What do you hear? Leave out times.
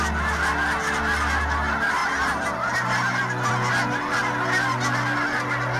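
A large flock of Canada geese honking together in a dense, unbroken chorus of overlapping calls, with low held tones underneath.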